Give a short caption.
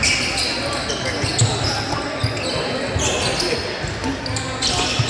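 A basketball bouncing on a hardwood gym floor during live play, with voices calling out in the gym.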